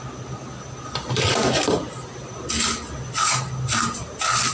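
Wooden spatula stirring and scraping dry semolina around a pan, in short strokes that start about a second in and repeat roughly every half second to second. The semolina is being dry-roasted over a low flame.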